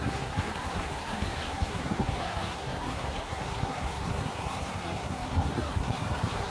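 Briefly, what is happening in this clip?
Wind buffeting the microphone over a steady rush of sea surf against rocks.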